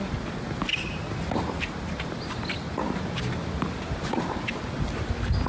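Tennis ball being struck by rackets and bouncing on the court: a string of sharp pops a second or so apart, the loudest about four seconds in.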